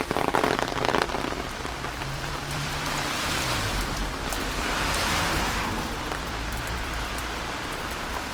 tight emptiness between neighboring houses, Maribor - rain
Maribor, Slovenia, 14 August 2014, 10:36